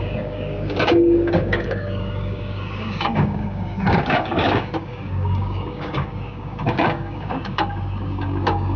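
A JCB 3DX backhoe loader's diesel engine running steadily while its backhoe arm digs soil. Several sharp knocks and clanks come irregularly from the bucket and arm linkage.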